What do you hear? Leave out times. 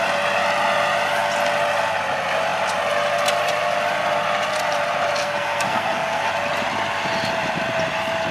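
Kubota L4708 47-horsepower tractor engine running steadily while pulling a disc plough through the field. Its drone slowly fades as the tractor moves away.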